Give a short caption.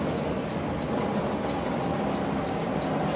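Steady engine and road drone inside a Mercedes-Benz OH 1626 coach cruising on a highway.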